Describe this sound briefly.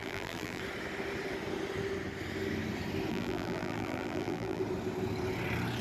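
Road traffic on a busy multi-lane road: cars and vans driving by in a steady rush of tyre and engine noise.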